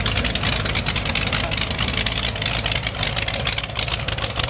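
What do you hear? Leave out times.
1965 Chevy C10 rat rod's 400 small-block V8 running at low revs through open exhaust headers as the truck rolls slowly past. It gives a steady, choppy run of rapid exhaust pulses.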